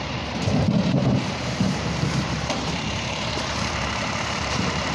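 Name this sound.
garbage truck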